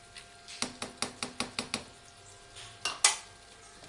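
A spoon knocking and scraping against a pan while stirring chicken and green beans: a quick run of about eight knocks in the first half, then two louder knocks about three seconds in.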